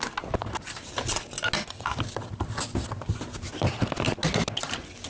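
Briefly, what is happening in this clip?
Irregular light clicks, knocks and clinks of thin wooden shims and metal bar clamps being handled and set on a plywood clamping setup.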